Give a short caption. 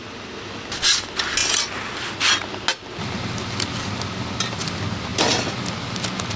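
Scattered sharp clicks and light knocks of metal dalgona-making tools, the stirring stick on the small ladle and tools on the steel tray, over a steady background hum.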